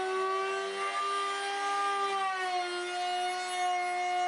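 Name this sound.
router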